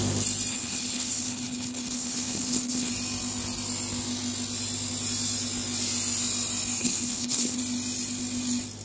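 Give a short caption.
Bench grinder running with a wire wheel scrubbing rust off the metal parts of a 1940s toy piano: a steady motor hum under a harsh scratching hiss.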